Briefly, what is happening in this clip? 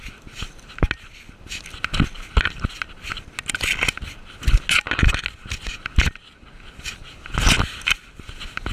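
Dry leaves and twigs crunching, crackling and scraping as a cat pushes through leaf litter and brush.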